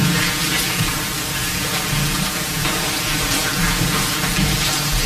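Steady hiss of room tone and recording noise, with patchy low rumble and a few faint soft knocks.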